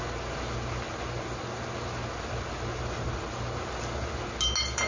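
Steady kitchen background hiss with a low hum, and a quick run of several sharp, ringing clinks near the end.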